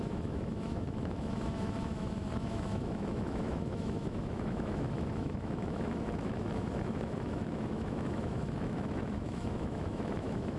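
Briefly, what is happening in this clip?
DJI Phantom 2 quadcopter's motors and propellers buzzing steadily as it hovers in place, heard close up through the onboard GoPro's microphone, with wind noise on the mic.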